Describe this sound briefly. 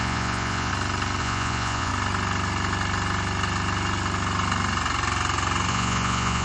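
WEIMA diesel walk-behind tractor's single-cylinder engine running steadily while pulling a trailer, its pitch stepping slightly up and down a few times as the engine speed changes.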